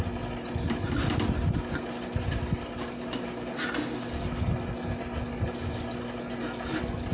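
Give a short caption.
A small motor humming steadily over a wash of running water, with a few short clicks and knocks scattered through.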